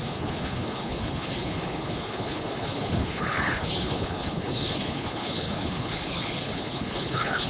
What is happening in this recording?
20210626.windy.crow.142
A crow caws repeatedly while flying, with noise from wind on trees. House Sparrow chirps also heard. Matched Stereo Pair (Clippy XLR, by FEL Communications Ltd) into Sound Devices Mixpre-3. Recorded on Revilla de Santullán (Palencia Province, N Spain)
nature, forest, summer, trees, cawing, crow, birds, field-recording, wind